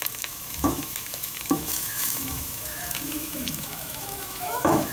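Egg-and-flour batter sizzling in hot coconut oil as it is poured into a pan in circles, with a few knocks, the loudest near the end.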